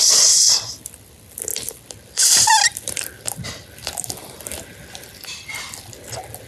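Hands squeezing and kneading a broken Stardust NeeDoh glitter-gel squishy toy: irregular sticky squelches and crackles, with two louder wet bursts about half a second and two seconds in, the second ending in a short squeak.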